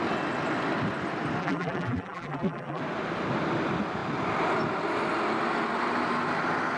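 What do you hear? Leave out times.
Diesel bus engines running at low speed in busy street traffic, with cars passing and engine notes coming and going as buses move off.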